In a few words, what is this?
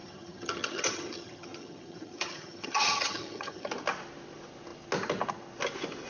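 electrical connector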